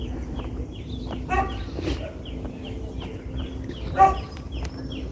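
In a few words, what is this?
rooster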